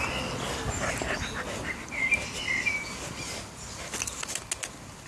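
Six-week-old Newfoundland puppies moving close to the microphone, with a few faint, short high squeaks in the first three seconds. A quick run of about half a dozen sharp clicks comes a little after four seconds in.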